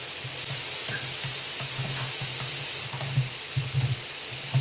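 Several faint, scattered clicks of computer keys being pressed on a keyboard, spaced irregularly.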